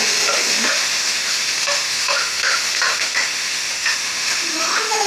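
Chopped onion, capsicum and green chillies sizzling in hot oil in a frying pan as they are tipped in. A few sharp clicks of a spoon come near the middle while the last pieces are pushed off the plate.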